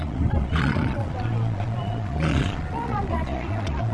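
A horse snorting twice: a short breathy blow about a second in and another about two and a half seconds in, over distant voices and a low steady hum.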